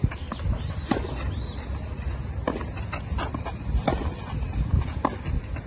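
Tennis ball struck by rackets in a baseline rally on a clay court: sharp hits at a steady rally pace, the three loudest from the near player's racket and fainter ones from the far end of the court, over a low rumble.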